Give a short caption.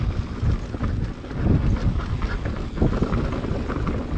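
Mountain bike descending a dirt trail: wind buffeting the camera microphone over tyres rolling on gravel and dirt, with the bike rattling over bumps.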